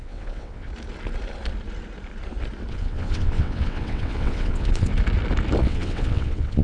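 Wind buffeting the microphone over the rumble of a mountain bike's tyres rolling on a gravel trail, with scattered clicks and rattles from the bike; it grows louder from about two and a half seconds in.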